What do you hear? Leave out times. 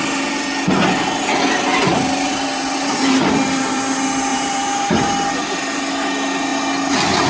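A concrete block machine's pallet conveyor running with a steady motor hum and irregular metal clanks.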